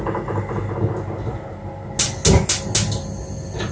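Four or five sharp knocks and clatters of cookware being handled at a gas stove, coming in quick succession a little past halfway.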